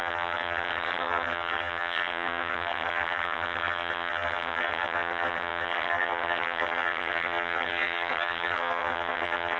Recorded close to the drawing room.
Atlantico, Colombia